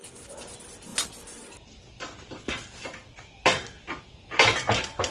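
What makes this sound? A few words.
winch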